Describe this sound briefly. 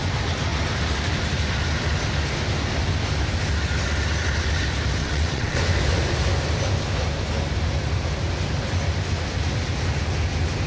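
Diesel freight train passing, its locomotive engines working with a steady low drone over the noise of the cars rolling on the rails.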